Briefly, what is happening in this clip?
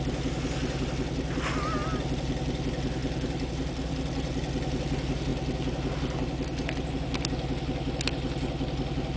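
Old Land Rover engine idling steadily.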